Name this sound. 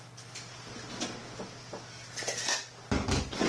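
fabric bag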